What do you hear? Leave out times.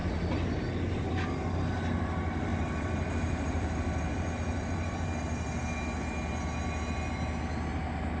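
Caltrain push-pull commuter train arriving and braking to a stop.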